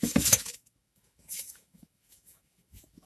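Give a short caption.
Rustling and scraping of merchandise being handled.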